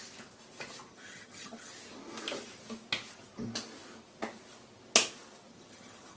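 Hands slapping and patting witch hazel onto wet skin of the face and scalp: several short, sharp smacks spread out, the loudest about five seconds in.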